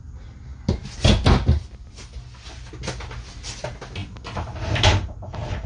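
Wood-framed medicine cabinet door being handled and shut: a few sharp knocks and clatters about a second in, smaller clicks after, and another clatter about five seconds in.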